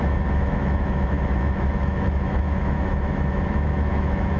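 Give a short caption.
Light propeller aircraft's engine and propeller droning steadily in cruise flight, heard from inside the cockpit. A strong low rumble with a few constant high tones that do not change.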